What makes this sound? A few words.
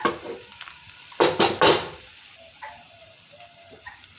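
frying food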